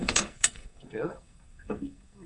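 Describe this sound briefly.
Indistinct talk.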